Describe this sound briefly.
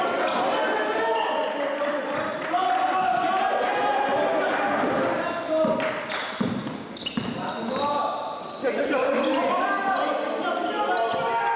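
Basketball bouncing on a sports hall floor as players dribble up the court, with players' voices calling out over it, echoing in the large hall.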